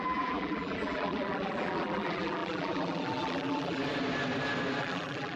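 Airbus A320neo jet airliner climbing out after take-off: steady, loud jet engine noise with a high whine that slowly falls in pitch, cut off suddenly near the end.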